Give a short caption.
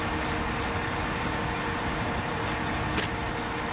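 Idling heavy-vehicle engines, a steady unchanging hum.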